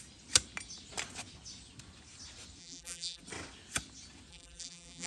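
Flat steel hoof-trimming blade being pushed by hand through a donkey's hoof horn against a wooden block: sharp cracking clicks as it cuts, the two loudest about half a second and four seconds in, with softer scraping cuts between.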